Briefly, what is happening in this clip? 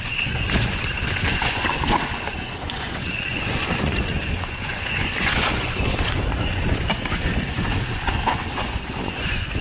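Mountain bike riding fast down a dirt singletrack: wind buffeting the microphone over tyre rumble and the clatter of the bike over roots and stones, with a high buzz that keeps coming and going.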